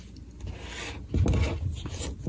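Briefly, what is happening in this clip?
Soft small clicks of knitting needles working stitches.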